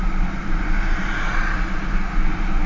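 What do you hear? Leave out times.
Steady wind rush and road rumble from a bicycle rolling along an asphalt road, picked up by a handlebar-mounted camera's microphone.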